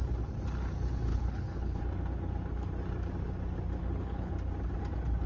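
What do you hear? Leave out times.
Kenworth semi-truck's diesel engine running with a steady low rumble, heard from inside the cab as the truck rolls slowly.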